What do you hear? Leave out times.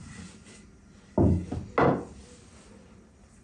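Silicone pastry brush stroking melted fat over a thin sheet of dough on a wooden board: a run of soft, quick brushing sounds.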